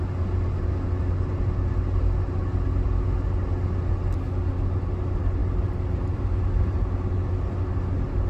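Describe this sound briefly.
A car's road and engine noise heard from inside the cabin while driving at steady speed: a constant low rumble with a faint steady hum over it.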